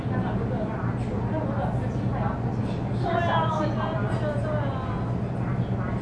Nanzih District, Kaohsiung - In convenience stores
In convenience stores, Sony PCM D50
高雄市 (Kaohsiung City), 中華民國, 5 April 2012, ~13:00